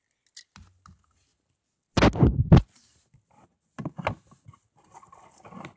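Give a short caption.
Close handling noise from gear in a canoe.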